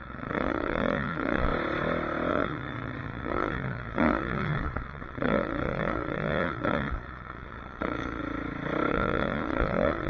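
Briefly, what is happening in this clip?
Suzuki RM-Z450 four-stroke single-cylinder dirt bike engine being ridden, revving up and dropping back over and over, with clatter from the bike.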